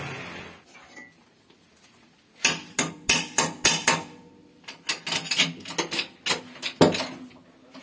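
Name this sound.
hydraulic press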